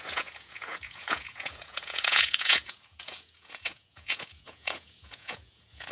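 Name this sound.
loofah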